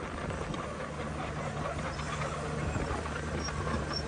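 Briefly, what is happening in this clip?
Komatsu crawler bulldozer working: its diesel engine running steadily under load with the clatter of steel tracks.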